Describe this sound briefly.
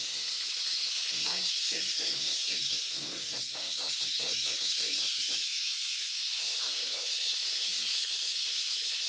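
Three-head CNC nesting router machining a wood panel.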